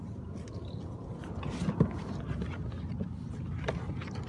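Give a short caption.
Labrador puppies scuffling and rustling through dry leaves and grass.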